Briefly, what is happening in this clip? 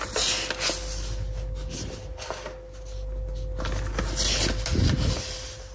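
Scattered handling sounds of hand blender parts and packaging: small clicks and knocks with a few brief rustles, over a faint steady hum.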